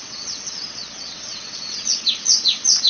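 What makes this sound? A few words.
bird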